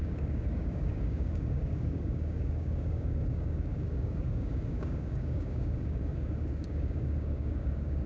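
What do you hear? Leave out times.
Car driving slowly through town with the windows open: steady engine and road rumble heard from inside the cabin.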